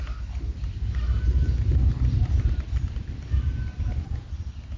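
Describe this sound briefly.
Wind rumbling unevenly on the microphone outdoors, with a few faint, short high chirps from birds or hens.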